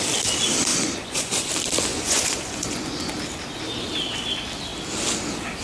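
A few sharp snaps and rustles from the forest floor, steps on dry twigs and litter, mostly in the first three seconds. Faint high bird calls come in near the start and again around four seconds in.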